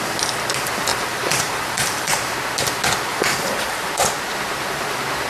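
Keys tapped on an MSI GT780 laptop keyboard to enter a login password: about a dozen irregular clicks over roughly four seconds, the last one, a little before four and a half seconds in, the loudest.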